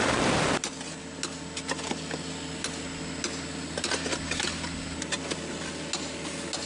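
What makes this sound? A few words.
hammer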